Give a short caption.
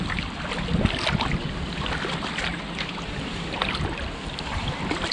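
Paddling a sea kayak: the Braca paddle blades dip in and splash water on alternate sides, with irregular short splashes over a steady low rumble of wind on the microphone.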